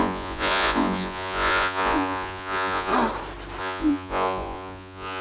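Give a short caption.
A man breathing heavily and unevenly in distress, with short voiced catches in some breaths.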